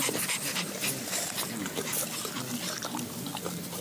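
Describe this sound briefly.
A Rottweiler chewing an apple: faint, scattered crunches and clicks of its jaws, with a dog panting.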